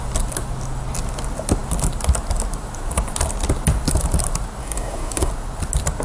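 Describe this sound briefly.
Typing on a computer keyboard: a steady run of quick key clicks with brief pauses between words.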